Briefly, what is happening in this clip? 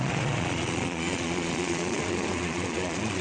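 Steady road-traffic noise.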